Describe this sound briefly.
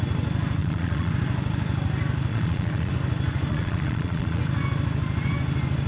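Small engine running at a steady speed, a low, even throb with no change in pace.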